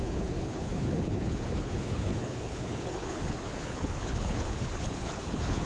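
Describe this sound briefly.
Surf breaking and washing over shoreline rocks, with wind buffeting the action camera's microphone.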